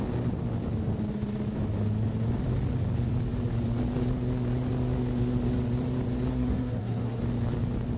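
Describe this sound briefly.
3DR hexacopter's electric motors and propellers buzzing up close in hover and slow flight, the pitch wavering up and down as the motor speeds are constantly adjusted. A thin, steady high whine runs underneath.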